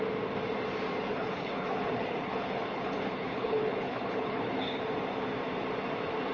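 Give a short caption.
Shinbundang Line electric train running at speed through a tunnel, heard from inside the car.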